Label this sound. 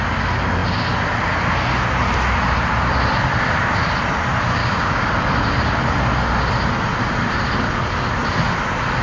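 background noise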